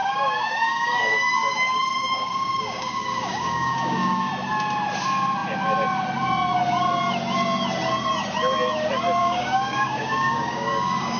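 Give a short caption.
Fire engine sirens heard from inside the cab on an emergency response.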